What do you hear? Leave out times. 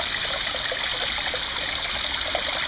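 A small forest stream flowing over rocks: a steady rush of water with many small splashing trickles.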